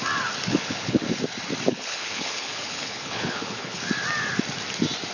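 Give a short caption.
A spatula scraping and knocking against the cooking pot at irregular intervals as crab fry is stirred. Birds call repeatedly in the background, in short clusters.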